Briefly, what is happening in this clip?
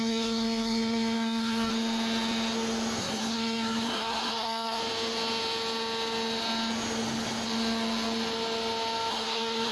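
CNC router spindle running with a steady whine while its bit engraves grooves into a wood panel. A higher cutting hiss comes and goes in stretches as the bit moves through the pattern.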